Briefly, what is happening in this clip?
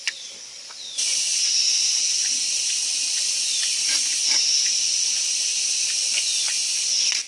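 Insects chirring steadily in a tropical rainforest.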